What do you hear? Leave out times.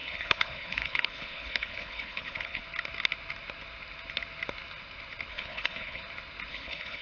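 Steady rushing wind across a skydiver's camera during a descent under canopy in rain.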